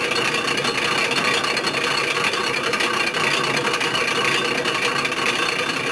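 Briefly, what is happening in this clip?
The tower carillon's clockwork and pegged play drum running, a dense, steady mechanical rattle and clatter of gears and levers.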